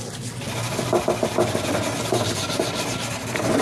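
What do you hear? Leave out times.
A hand tool rubbing and scraping across a wooden furniture surface in continuous strokes, with a few sharp clicks and knocks along the way.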